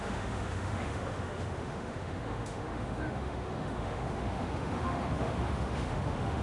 Βασ. Κωνσταντίνου, Ξάνθη, Ελλάδα - Antika Square/ Πλατεία Αντίκα- 20:30
Mild traffic, car honks, people passing by, talking.
Περιφερειακή Ενότητα Ξάνθης, Περιφέρεια Ανατολικής Μακεδονίας και Θράκης, Αποκεντρωμένη Διοίκηση Μακεδονίας - Θράκης, 12 May 2020, 20:30